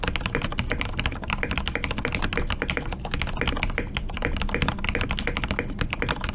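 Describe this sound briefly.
Continuous fast typing on a gasket-mounted Gemini TKL custom mechanical keyboard with a carbon fiber plate, lubed Cherry MX Speed Silver linear switches and tall-profile MG Wahtsy keycaps. It gives a muted, deep keystroke sound, with a couple of brief pauses.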